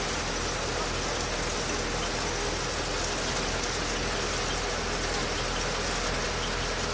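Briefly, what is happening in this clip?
Tractor-driven threshing machine running steadily as it threshes pearl-millet stalks, a loud, even machine noise with the Fiat 480 tractor's engine humming underneath.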